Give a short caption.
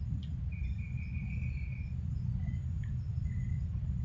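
Birds chirping and trilling in short calls over a steady, thin, high insect buzz, with a low steady rumble underneath and a few faint clicks.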